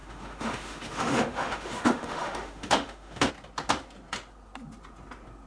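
A cat scrabbling and clawing at a cardboard box: a run of rustles and sharp scratching clicks for about four seconds, then trailing off.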